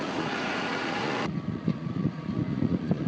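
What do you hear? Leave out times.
Tractor engine running while gravel is tipped into the drainer's hopper.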